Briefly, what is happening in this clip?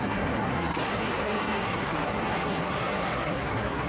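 Freight train of covered grain hopper cars rolling past, a steady rumble of wheels on rail.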